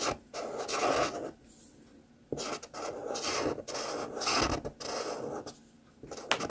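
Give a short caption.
Felt-tip oil marker nib scratching across paper as cursive letters are written, in irregular runs of strokes broken by brief pauses.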